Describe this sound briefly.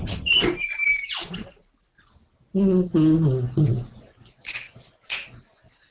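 A man's voice with a short laugh.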